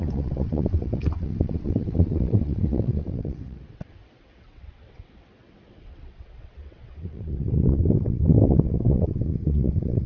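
Uneven low rumble of wind on the microphone and water slapping a canoe's hull on choppy water. It fades almost to nothing about four seconds in and builds back up about three seconds later.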